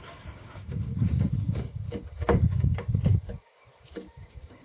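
Aluminium foil crinkling as an onion is wrapped in it, with several sharp crackles, over a steady low rumble.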